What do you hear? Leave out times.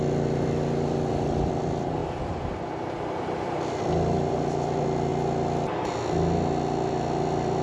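Engine running steadily on an electrofishing boat, holding an even pitch.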